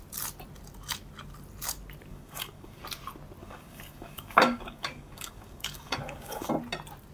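Close-miked eating sounds: crisp crunches and chewing of crunchy food, coming irregularly every half second or so, the loudest about four and a half seconds in.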